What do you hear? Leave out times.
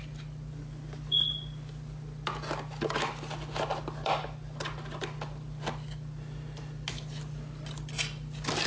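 Hands handling plastic packaging and RC car parts.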